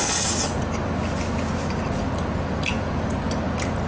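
A person slurping up a mouthful of noodles: one short, loud, hissy slurp at the start, followed by a few faint clicks over a steady low hum.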